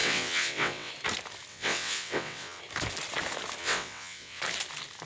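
Footsteps crunching through dry grass and leaf litter at about two steps a second, with one sharper crunch near the middle.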